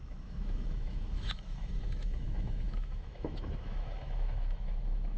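Ford Ranger ute driving slowly along a rough dirt track, heard from inside the cab: a steady low engine and road rumble with a few short knocks and rattles from the bumpy surface.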